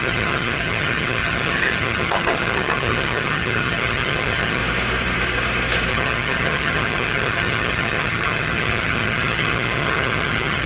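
A steady mechanical hum, with a few light clicks and scrapes of a plastic scoop in a tub of sugar.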